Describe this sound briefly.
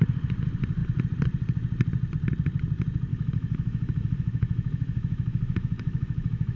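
Mutt Akita motorcycle's single-cylinder engine running steadily at low revs, with many sharp crackling clicks from the camera's recording.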